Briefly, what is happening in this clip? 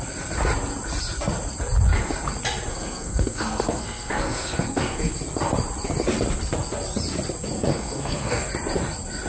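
Steady high-pitched chorus of insects, with scattered short knocks and thumps through it.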